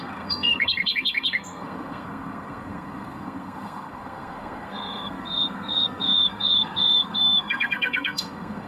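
Common nightingale singing: a fast run of repeated notes about half a second in, then a series of high whistled notes that swell in loudness and break into a rapid trill near the end.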